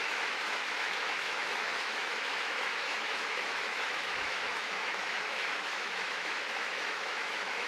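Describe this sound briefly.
Large audience applauding.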